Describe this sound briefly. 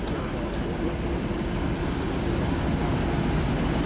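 Class 50 diesel locomotive's English Electric 16-cylinder engine running, growing steadily louder.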